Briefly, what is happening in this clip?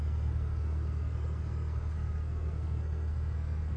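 Steady in-cabin noise of a car driving on a wet, snowy road: a low engine and road drone with tyre hiss.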